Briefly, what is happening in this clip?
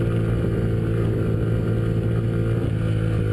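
Dirt bike engine running steadily under way, heard from the rider's chest with wind rumble on the microphone.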